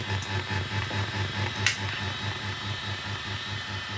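Low electrical hum from the circuit-bent VHS recorder's audio output, pulsing at about five times a second, after its harsh noise cuts off at the start. A single sharp click about two seconds in.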